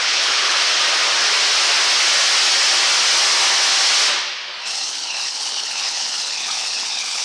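Supercharged pulling truck's engine running flat out under load as it drags the pulling sled, a loud, dense roar. About four seconds in it drops away sharply as the throttle comes off, leaving a quieter running engine with a wavering high whine.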